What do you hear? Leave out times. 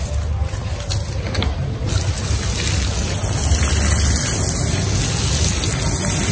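Dry grass mulch dropping onto a soil seed bed with a few soft rustles.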